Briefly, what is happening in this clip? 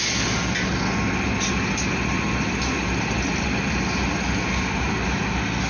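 GE AC4400CW diesel locomotives running with a steady low engine hum, broken by short bursts of hissing air from the air brake system.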